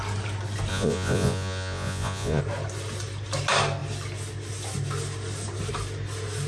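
Soft rubbing of a hand gently wiping a nonstick air fryer drawer in soapy water in a stainless-steel sink, with one sharp knock a little past halfway as the drawer is handled. A low steady hum runs underneath.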